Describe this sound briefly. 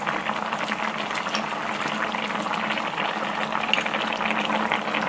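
Thick pork-and-kimchi stew boiling hard in a pot, its bubbles popping and crackling.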